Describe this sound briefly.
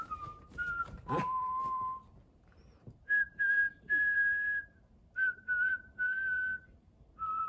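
A person whistling by mouth to call a dog: a string of short notes and longer held notes that slide up and down in pitch, in phrases with short pauses between.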